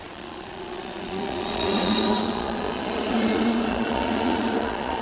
Sound effects > Vehicles
tram rain 08
tram, motor, rain